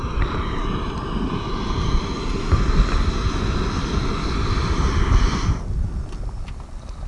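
Strong wind buffeting the microphone, with a steady hiss of several high whistling tones over it that cuts off suddenly about five and a half seconds in.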